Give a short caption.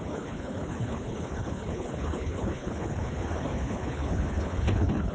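Water rushing along a ride flume under a moving water-ride boat: a steady, loud rushing hiss.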